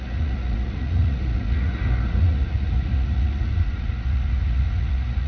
Kelmė, Lithuania, light tower
contact microphones on metallic constructions of some abandoned light tower
Šiaulių apskritis, Lietuva, 23 July, ~14:00